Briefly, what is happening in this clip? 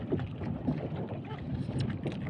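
Small fishing boat at sea: wind on the microphone and water against the hull, with scattered sharp knocks and clatters throughout.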